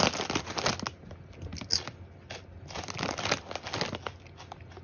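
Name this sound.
snack bag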